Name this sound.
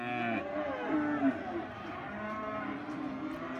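cattle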